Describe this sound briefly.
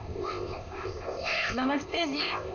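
Young children's voices chattering and calling out.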